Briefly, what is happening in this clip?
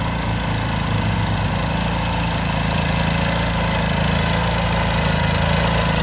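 Ventrac compact tractor with a front mower deck running, its engine and spinning blades cutting through tall dry grass.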